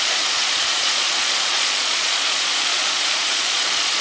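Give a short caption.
Waterfall pouring over a rock ledge onto boulders, a steady loud rush of water heard close to the falls.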